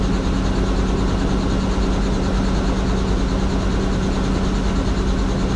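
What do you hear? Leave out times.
Helicopter running, heard from inside the cabin: a loud, steady drone of engine and rotor noise with a constant low hum.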